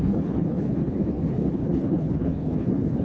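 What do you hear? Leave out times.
Cabin noise inside an Airbus A319 climbing after take-off: a steady, even roar of the jet engines and rushing air.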